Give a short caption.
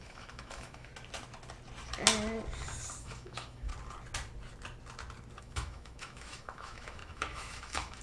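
A toy blister package being worked open by hand: scattered crinkles, clicks and small tearing sounds of the plastic and card.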